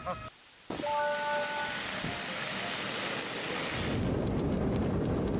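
Pork belly slices sizzling in a frying pan: a dense, even hiss that grows louder and fuller about three and a half seconds in.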